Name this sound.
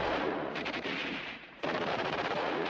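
machine gun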